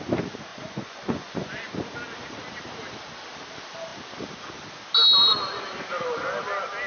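A referee's whistle gives one short, sharp blast about five seconds in, for a free kick to be taken; it is the loudest sound here. Players' shouts and calls come from across the pitch before and after it.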